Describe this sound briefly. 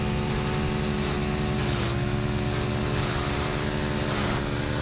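Zero-turn riding mower engine running steadily under load with the blades engaged, its pitch dipping briefly a few times.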